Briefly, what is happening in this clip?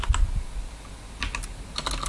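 Typing on a computer keyboard in scattered runs of clicks.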